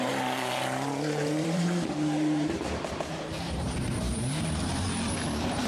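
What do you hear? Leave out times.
Ford Sierra Cosworth Group A rally car's turbocharged Cosworth YB four-cylinder engine revving hard, its note climbing and falling repeatedly through gear changes and lifts for corners.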